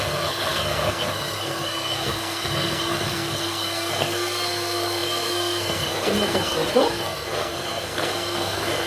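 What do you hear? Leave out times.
Electric hand mixer running steadily, its beaters whirring through thick cake batter in a plastic bowl.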